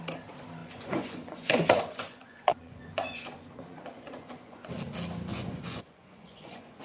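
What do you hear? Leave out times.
Hand tools working on a bare two-stroke scooter engine: clinks, knocks and scrapes of a wrench on bolts and metal parts.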